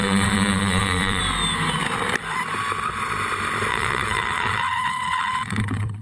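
DJI Phantom 2 quadcopter's motors and propellers humming steadily in low flight, then a sharp knock about two seconds in as it comes down into the grass. The sound turns rougher and noisier as it sits in the grass, then dies away near the end as the motors stop.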